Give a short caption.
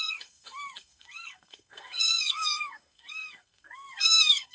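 Very young kitten mewing.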